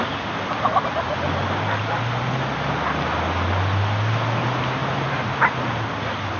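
Steady beach ambience of wind and gentle surf, with a low motor drone rising slightly in pitch from about one and a half seconds in. Two short distant dog barks come about a second in and near the end.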